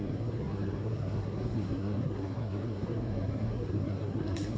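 A steady low mechanical hum throughout, with two quick snips of scissors cutting the feathers of a fly lure close together near the end.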